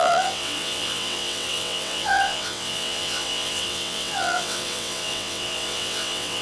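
Domestic tabby-and-white cat giving three short, soft calls about two seconds apart, the first the loudest and rising in pitch at its start. A faint steady high tone runs underneath.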